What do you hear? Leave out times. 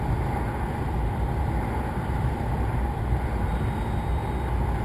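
Steady rushing noise picked up by the balloon capsule's onboard camera microphone at high altitude.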